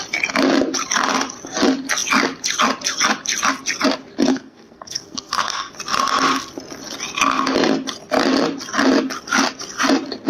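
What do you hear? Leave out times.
Carbonated ice being bitten and chewed close to the microphone: a near-continuous run of crisp, rapid crunching crackles, with brief lulls between bites.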